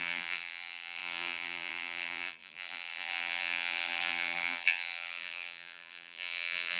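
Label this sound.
chainsaw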